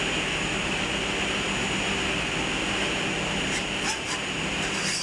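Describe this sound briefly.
Steady machinery drone with a constant low hum and a thin high whine.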